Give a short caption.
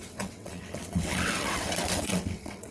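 A shoelace being pulled out through the eyelets of a leather Nike Air Force 1 sneaker, with a rustle of the lace and several sharp knocks as the shoe is handled and bumped against the table, the last knock the loudest. A faint steady low hum runs underneath.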